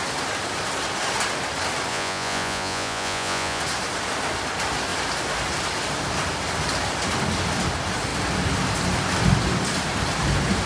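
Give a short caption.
Steady rain falling, an even hiss throughout.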